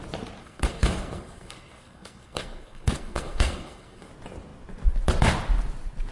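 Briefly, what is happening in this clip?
Boxing-glove punches landing with sharp, echoing smacks, irregular and often in quick combinations of two or three.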